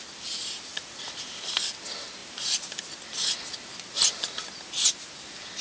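Threaded insert being turned with an Allen wrench in the tapped hole of a wooden handle: short, faint scraping rubs about once a second as the threads bite, then two sharp clicks past the middle.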